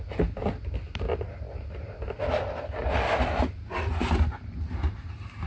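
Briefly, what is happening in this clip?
Handling noise from a cardboard model-kit box being held and turned in the hand: a few light taps and clicks.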